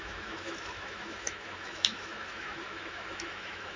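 Small plastic packet being handled and squeezed: a sharp click right at the start and another about two seconds in, with a couple of fainter ticks between, over a steady low hiss.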